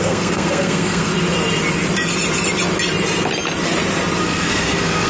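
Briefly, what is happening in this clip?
Butcher's long knife cutting beef on a wooden tree-stump chopping block, with several sharp, irregular knocks of the blade on the wood. A steady mechanical hum runs underneath.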